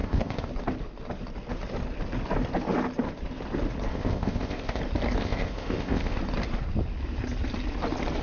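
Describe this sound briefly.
A mountain bike ridden down a steep, rooty dirt trail: tyres rumble over dirt and roots, and the bike rattles and knocks without a break, with wind buffeting the action-camera microphone.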